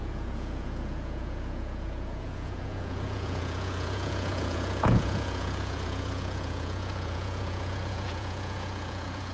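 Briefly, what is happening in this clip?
Isuzu Elf truck's engine idling steadily with a low hum.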